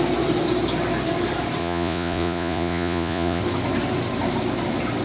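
Steady rush and splash of circulating water in a reef aquarium, its filtration pump and overflow running continuously, with a faint steady hum.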